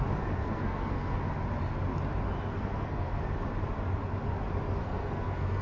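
Steady low background rumble with a faint hum, even throughout with no distinct events.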